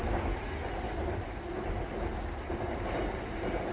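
Cabin running noise of a Busan Metro Line 3 train with Hyundai Rotem IGBT-VVVF drive: a steady low rumble of the car and its wheels on the rails as it travels between stations.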